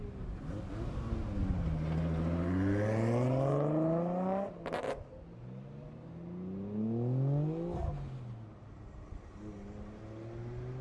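Nissan 200SX (S13) with a swapped RB25DET turbocharged straight-six accelerating away. The revs climb steadily, drop with a short sharp burst about four and a half seconds in, climb again in the next gear, then settle to a steadier, quieter run near the end.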